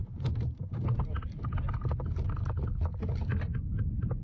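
Rapid clatter of knocks and rattles as a freshly landed Spanish mackerel and tackle are handled against a plastic Hobie Pro Angler fishing kayak, over a steady low wind rumble. The knocking thins out near the end.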